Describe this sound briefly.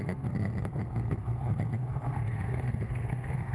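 Steady wind noise rushing over the microphone of a camera mounted on a road bike descending at speed.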